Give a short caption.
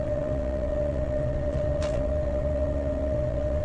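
Freight train locomotive cab while running: steady low rumble from the moving train with a constant hum from the locomotive's equipment.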